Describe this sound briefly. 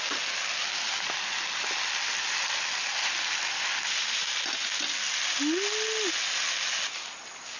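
Marinated meat sizzling and frying in a steel frying pan over a wood campfire, stirred now and then with tongs.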